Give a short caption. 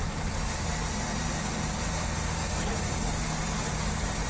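Heavy diesel engine of a truck-mounted concrete pump running steadily while it pumps concrete.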